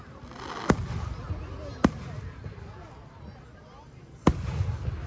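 Aerial fireworks shells bursting: three sharp bangs about a half, one and a half and four seconds in, the last the loudest and followed by a rumbling echo.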